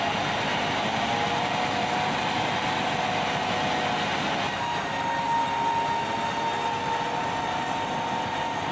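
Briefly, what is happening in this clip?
Large sawmill band saw running and cutting red meranti timber: a steady sawing noise with faint high-pitched tones that come and go.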